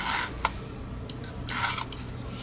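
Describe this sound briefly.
Thin metal tool scraping under the adhesive skates on the underside of a Logitech G Pro X Superlight mouse, peeling them off the plastic shell in four short scraping, tearing bursts with small clicks between.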